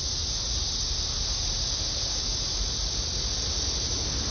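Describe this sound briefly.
Black cicadas (Cryptotympana atrata) singing.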